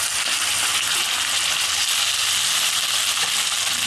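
Hot oil sizzling steadily in a wok of fried onions with freshly added ginger, onion, garlic and cumin pastes, a light even hiss with a few faint ticks.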